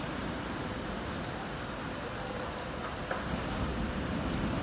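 Steady outdoor background noise of a wet town seafront, with no single clear source, and one short click a little past two and a half seconds in.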